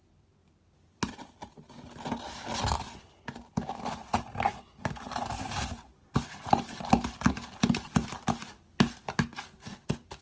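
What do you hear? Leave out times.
A metal spoon stirring and scraping slushy homemade slime in a plastic bowl, giving a quick, uneven run of clicks and knocks against the bowl.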